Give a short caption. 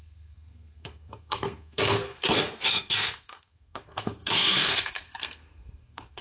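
DeWalt cordless driver backing screws out of the automatic chicken door's housing.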